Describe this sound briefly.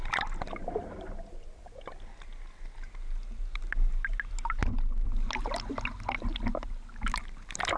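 Underwater water noise heard through a waterproof camera housing: a low, muffled rushing and sloshing of water as a spearfisher swims at and just below the surface, broken by scattered sharp knocks and clicks of gear against the housing.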